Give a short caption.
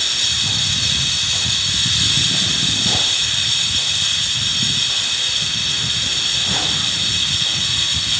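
Vehicle cab noise while driving slowly: a steady hiss over a low engine and road rumble.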